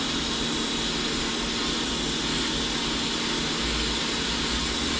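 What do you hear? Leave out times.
Hot-air rework gun blowing steadily, a constant hiss with a low hum, while it heats the solder joints of a USB port until they let go.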